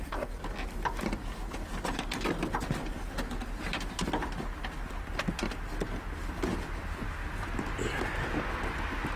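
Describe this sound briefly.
Irregular metallic clicks and clinks of hand tools and bolts at a Toyota Tacoma's hood hinge bracket.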